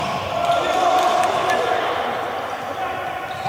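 Volleyball rally in an indoor sports hall: the ball struck a few times, with players' shoes and voices on the court over a steady hall murmur.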